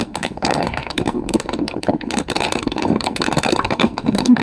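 Empty plastic water bottle crackling and crinkling in rapid, irregular clicks as two puppies chew and paw at it.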